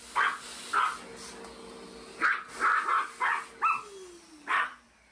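Maltese dog barking about eight times at a running canister vacuum cleaner. The vacuum's steady motor hum and suction hiss stop near the end, the motor note falling as it winds down.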